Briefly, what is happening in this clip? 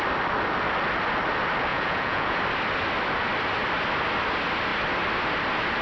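Wind rush and motor whine picked up by a camera riding on an RC flying wing in flight.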